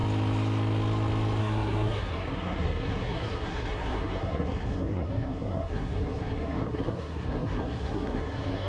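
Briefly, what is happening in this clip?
A motor vehicle's engine running under way, its pitch rising and falling several times as it speeds up and eases off, over steady road noise.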